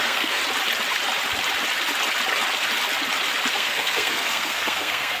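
Steady rush of water flowing in a waterfall stream.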